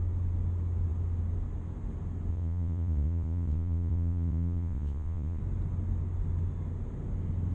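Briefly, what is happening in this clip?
Subaru Crosstrek's flat-four engine and 5-inch Nameless Performance muffler at steady highway cruise, heard inside the cabin: a constant low exhaust drone with road noise, easing off briefly a few times.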